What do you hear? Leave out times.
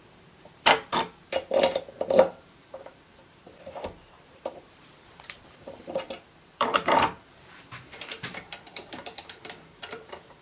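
Metal clicks and knocks from setting a hex bar in a small bench lathe's chuck and tightening the chuck with a chuck key. The handling is irregular.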